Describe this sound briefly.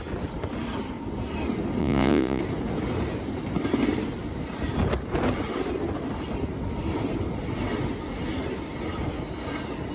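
Union Pacific intermodal freight train's double-stack well cars rolling past close by: a loud, continuous rumble of steel wheels on rail with scattered sharp clacks.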